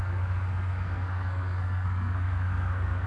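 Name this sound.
background rumble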